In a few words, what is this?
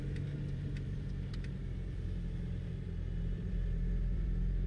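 car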